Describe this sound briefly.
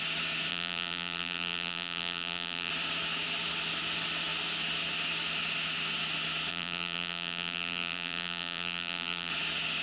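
Ultralight trike's engine and propeller running steadily in flight: a constant low drone under a loud, even rushing noise.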